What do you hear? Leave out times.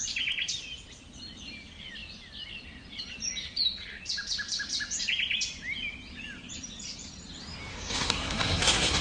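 Small birds chirping and calling over a steady outdoor rushing noise.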